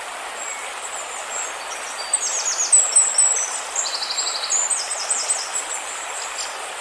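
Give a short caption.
Steady rush and splash of water falling down a small cascading forest waterfall. Over it, a songbird repeats short, high chirping and trilling phrases several times.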